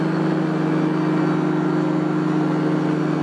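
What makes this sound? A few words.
paramotor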